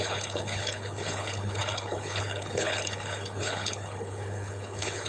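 Wooden spatula stirring whole almonds in a dry nonstick pan as they roast: scattered clicks and scrapes of nuts and spatula on the pan. Underneath is a steady low hum that cuts off near the end.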